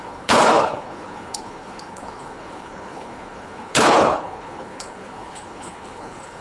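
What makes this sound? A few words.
pistol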